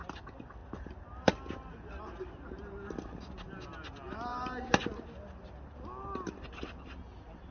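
Tennis balls struck by rackets during a rally: two loud, sharp hits about three and a half seconds apart, with fainter hits between them. Players' voices call out between the shots.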